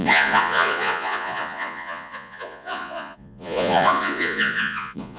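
Several people laughing together, loud and choppy, with a short break about three and a half seconds in before the laughter picks up again.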